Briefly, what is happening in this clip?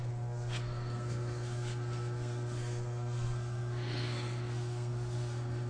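A steady low hum runs throughout. A few soft rubs and light metallic clicks come and go over it as steel main bearing shells in an engine block are handled and wiped with a rag.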